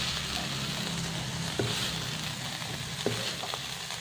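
Diced pineapple, carrot and green beans sizzling steadily in a hot wok over high heat, with a couple of light knocks of a wooden spatula as the vegetables are scooped out.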